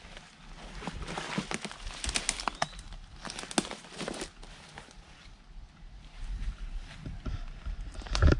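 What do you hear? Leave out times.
Rustling and footsteps through leafy undergrowth, with irregular crackles and brushes of leaves and stems.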